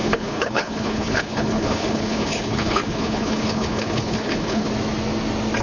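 Steady motor or fan hum with a constant low tone. A few light metallic clinks come from the aluminium pressure cooker's lid as it is worked free and lifted out of the pot.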